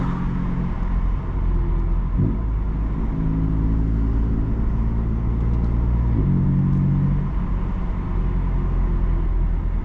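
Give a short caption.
BMW M3 F80's twin-turbo inline-six with an M Performance exhaust, driving: a steady engine note that shifts up and down in pitch as it changes gear and load.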